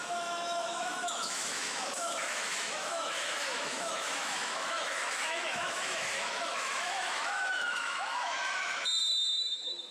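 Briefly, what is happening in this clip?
A basketball bouncing on a gym court under loud, overlapping shouts and cheers from players and spectators, echoing in the hall.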